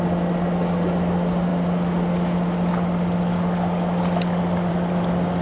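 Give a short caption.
Outboard motors of racing aluminium fishing boats running steadily, one close by holding an even, unchanging drone over the wash of the others and the water.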